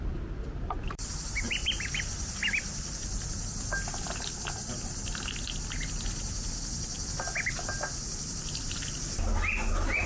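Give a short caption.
Ducklings peeping: short, high, downward-sliding peeps in quick runs of two to four, repeated several times.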